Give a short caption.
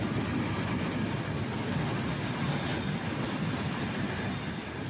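Container freight train rolling steadily past on the station track, a continuous rumble of wagon wheels on rail with intermittent high-pitched wheel squeal.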